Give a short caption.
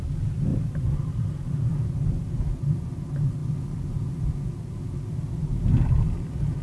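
Low, steady rumble of a car's engine and tyres on the road, heard from inside the cabin as it drives along a city street.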